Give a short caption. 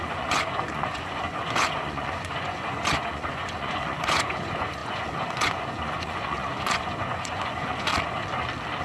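Dishwasher wash cycle heard from inside the tub: a steady rush of spraying water over a low hum.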